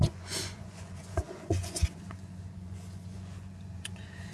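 Handling noises: one sharp knock about a quarter second in, a few softer knocks and scrapes over the next two seconds, and faint clinks and rustling near the end as a hand takes hold of the small glass bubbler.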